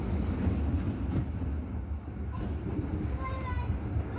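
Düwag GT8 articulated tram heard from inside the passenger saloon while running along the line: a steady low running rumble of the car on its rails. A short voice is heard about three and a half seconds in.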